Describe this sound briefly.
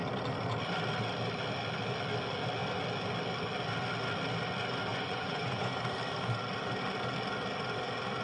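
Steady, loud road and traffic noise heard from a moving bicycle, with vehicle engines running in the mix.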